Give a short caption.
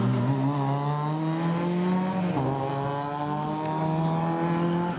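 Fiat Cinquecento rally car's engine revving hard, its pitch climbing and dropping again and again through gear changes and lifts.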